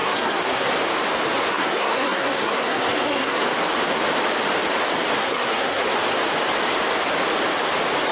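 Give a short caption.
Whitewater of a mountain stream pouring over boulders in a small waterfall: a loud, steady rush of water that does not change.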